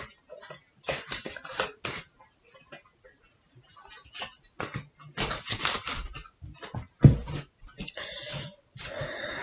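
A deck of oracle cards being shuffled by hand: soft, irregular clicks and rustles of cards slipping against each other, with a single thump about six and a half seconds in and a run of card rustling near the end as a card is drawn.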